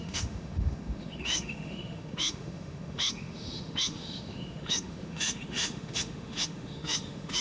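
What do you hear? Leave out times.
White-breasted woodswallow calling.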